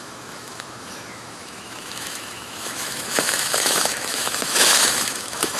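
Footsteps crunching and rustling through dry leaf litter and low brush on a woodland floor, with a few sharp snaps. The steps start about halfway through after a quiet stretch and grow louder.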